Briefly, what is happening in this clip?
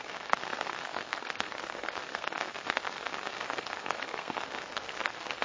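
Heavy, pouring rain falling steadily, a dense unbroken patter of drops.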